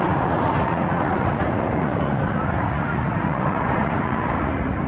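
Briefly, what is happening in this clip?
An F-35B's jet engine running in a low hover as the jet descends to land, a loud steady roar.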